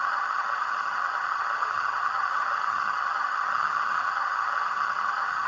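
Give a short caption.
Model railway turntable running steadily as it slowly turns the locomotive, a constant even hiss-like noise.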